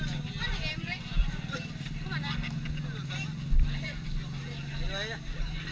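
A motor engine running at a steady pitch throughout, under the talk and calls of a crowd of people, with one heavy thump a little before four seconds in.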